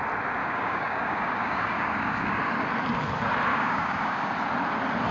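Jet airliner engine noise, a steady rush that swells a little past the middle.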